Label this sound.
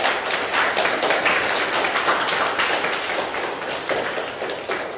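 applause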